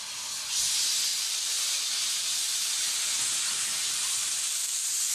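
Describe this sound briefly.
Lancashire & Yorkshire Railway 0-4-0 saddle-tank 'Pug' steam locomotive.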